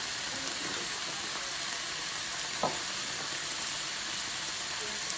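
Mixed vegetables in cream sizzling in a frying pan, a steady hiss, with one light knock about three seconds in.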